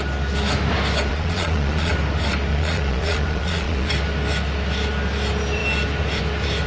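Brush working pipe thread sealant into the threads of a brass pitless adapter, in quick rhythmic rubbing strokes about three a second. A low steady hum runs underneath.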